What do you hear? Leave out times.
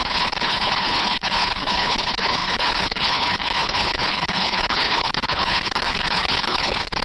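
Motorcycle riding at speed, heard from an on-board camera: wind rushing over the microphone mixed with engine noise.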